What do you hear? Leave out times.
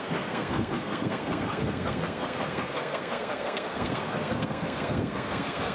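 Coaches of a 750 mm narrow-gauge train rolling past, their wheels clattering over the rail joints.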